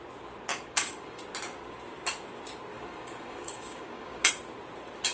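Spoon clinking against a bowl while eating: several light, sharp clinks spread irregularly, two of them louder, about a second in and near the end.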